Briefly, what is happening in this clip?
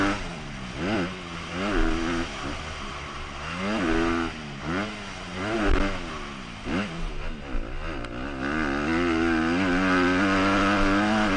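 2015 Honda CRF250R dirt bike's single-cylinder four-stroke engine under hard riding, its revs climbing and dropping again and again as the rider works the throttle and shifts through corners and straights.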